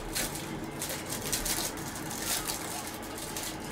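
Trading card pack's foil wrapper crinkling and rustling in gloved hands as it is opened: a run of quick, irregular crackles.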